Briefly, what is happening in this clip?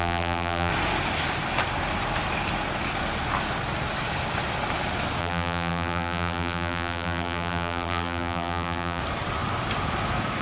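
Heavy diesel truck engines running steadily with a deep rumble.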